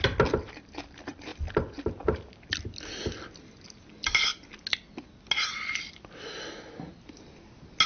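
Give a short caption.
Close-up eating of Jjapaghetti black-bean instant noodles: loud slurps of noodles off a large spoon.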